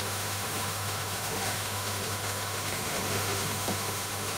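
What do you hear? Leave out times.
Hot oil sizzling steadily around Bombay duck fish patties deep-frying in a wok, a fine even crackle.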